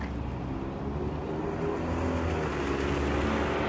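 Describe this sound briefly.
A road vehicle approaching on a wet street.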